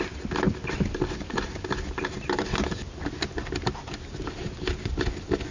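Hands plugging cable connectors into a car amplifier: irregular light clicks and taps of plastic and wire, with one sharper click a little over two and a half seconds in.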